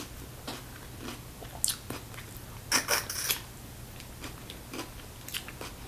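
Cooked snow crab legs cracked and picked apart by hand: faint, scattered crackles and clicks of shell, with chewing and mouth sounds of eating the crab meat, loudest a little past the middle.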